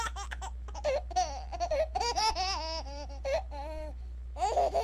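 A baby laughing in short high-pitched bursts, starting suddenly, with some longer squealing laugh notes in the middle.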